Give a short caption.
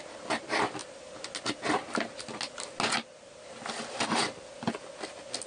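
Scissors snipping and scraping through packing tape and a cardboard box: irregular sharp snips and scratches.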